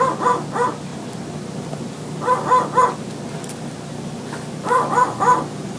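Amazon parrot imitating dogs barking at a distance: three bursts of three quick yaps each, about two and a half seconds apart, sounding like faraway dogs.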